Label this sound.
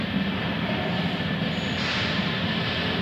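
machinery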